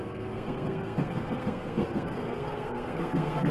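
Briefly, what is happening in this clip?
205-series electric train running, heard from inside the car: a motor and gear hum that rises slowly in pitch as the train gathers speed, with the wheels clattering and knocking over the rails.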